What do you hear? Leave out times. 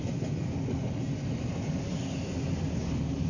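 Double-stack intermodal well cars of a freight train rolling steadily past, steel wheels running on the rails with a clickety-clack.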